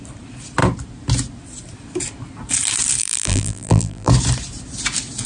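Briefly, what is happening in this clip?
Kitchen scissors cutting through fibrous lemongrass stalks, with short snips at irregular intervals and quieter rustling of the stalks being handled between them.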